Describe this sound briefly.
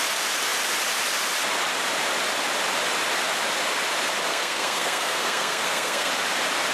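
Loud, steady rush of a waterfall pouring over rock.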